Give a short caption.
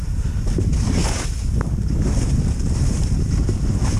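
Wind buffeting an action camera's microphone as a skier descends through deep powder.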